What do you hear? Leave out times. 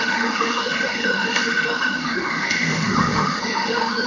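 Marker pen scratching across chart paper in short strokes while writing, over a steady room hiss.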